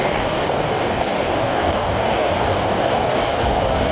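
Steady rushing of running creek water, with a few faint clicks over it.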